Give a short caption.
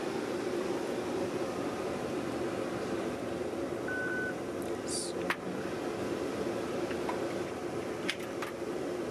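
Steady hum of a ventilation fan on a pathology grossing bench.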